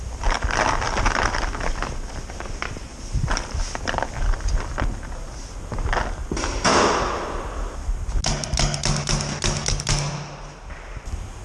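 A paintball marker fires a rapid burst of about nine sharp shots in a second and a half near the end, with a steady low hum under them. Before the burst there are scattered knocks and scuffs of movement.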